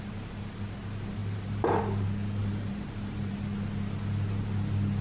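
A glass sauce bottle set down on a wooden cutting board: one sharp knock about two seconds in, over a steady low hum.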